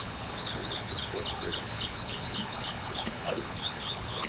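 A bird singing a rapid run of short, high chirps, about four or five a second, starting about half a second in, with a couple of faint clicks.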